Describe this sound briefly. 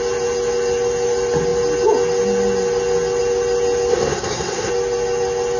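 Electric stand mixer running at a steady speed, its motor giving an even hum as the paddle beats cream cheese batter.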